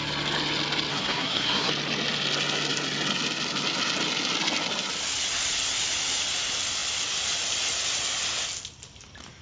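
Garden hose spray nozzle hissing steadily as water is sprayed onto a floor. It starts suddenly about four and a half seconds in and shuts off near the end. Before it there is a steady rushing wash of sound.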